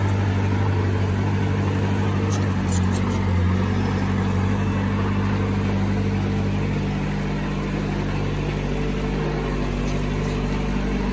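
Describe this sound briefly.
A heavy diesel engine of earth-moving machinery runs steadily with a strong low hum, alongside a fainter tone that wavers up and down in pitch.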